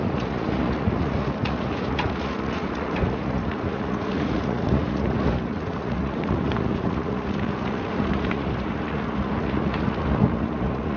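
Wind buffeting the microphone: a steady low rumble with scattered light ticks and crackles.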